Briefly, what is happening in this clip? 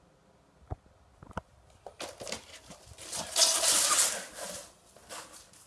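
A kitten at play with household objects: scattered light taps and knocks.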